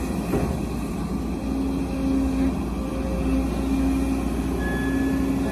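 Case CX210C crawler excavator's diesel engine running under load while the machine sits bogged in mud, with a humming tone that comes and goes every second or so.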